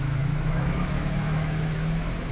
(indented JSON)
{
  "title": "Chang'an St., Miaoli City - Morning town",
  "date": "2013-10-08 09:03:00",
  "description": "The sound of traffic, Sitting next to a convenience store, Zoom H4n+ Soundman OKM II",
  "latitude": "24.57",
  "longitude": "120.83",
  "altitude": "56",
  "timezone": "Asia/Taipei"
}